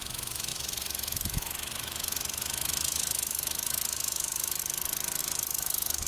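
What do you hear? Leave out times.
A small petrol lawn edger running at a distance, a faint wavering engine hum, under a low, uneven rumble.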